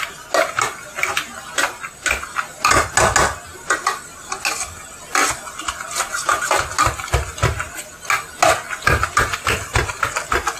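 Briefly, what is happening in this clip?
Hand potato masher working boiled potatoes, carrots and onion in a stainless steel pan.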